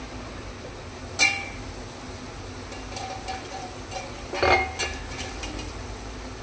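Stainless steel lid clinking against a steel kadai as it is handled and lifted off: a sharp metallic clink about one and a half seconds in, and a short cluster of ringing clinks about five seconds in.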